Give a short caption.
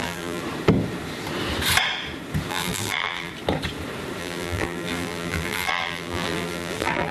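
Chef's knife cutting through raw potatoes and slicing garlic cloves on a wooden cutting board.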